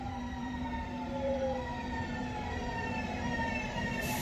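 NSB Class 72 (BM 72) electric multiple unit braking into a station, its traction motors whining in several tones that fall slowly as it slows, over a steady low hum and rolling rumble. A short hiss breaks in about four seconds in.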